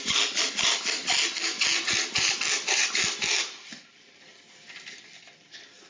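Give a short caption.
Hand balloon pump inflating a 12-inch latex balloon.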